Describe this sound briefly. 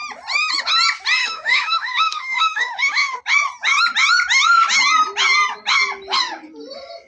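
Long-coated German Shepherd puppies yipping and whining in a quick run of short, high, arched calls.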